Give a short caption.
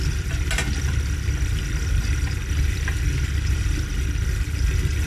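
Egg-coated bread frying in a pan with a steady sizzle, and a few short scrapes and taps of a plastic spatula against the pan as the bread is pressed and folded.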